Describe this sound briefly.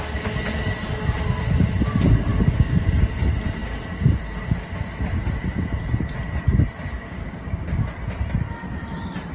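Electric multiple unit train running past and away: several steady whining tones over the rumble and knocks of its wheels on the rails.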